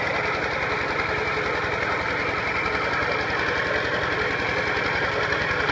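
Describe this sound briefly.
Kubota RT120 single-cylinder diesel engine on a two-wheel walking tractor running steadily while the tractor works through rice-paddy mud.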